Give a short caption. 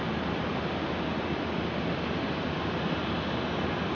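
Airbus A320-232 airliner's jet engines on landing approach, heard as a steady, even rush of noise with no change in level as it comes down to the runway.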